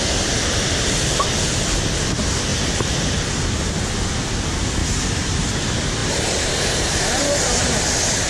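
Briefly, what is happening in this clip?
Large waterfall in full flood, a steady, loud rush of heavy water crashing over rock, changing character abruptly a few times.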